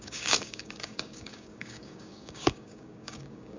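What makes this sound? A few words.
card pack wrapper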